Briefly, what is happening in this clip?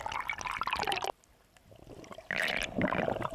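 Sea water sloshing and gurgling around an action camera bobbing at the waterline, in two bursts with a short quiet gap between.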